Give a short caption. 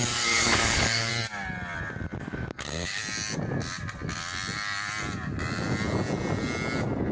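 Small engine of a motorized bicycle buzzing as it is ridden.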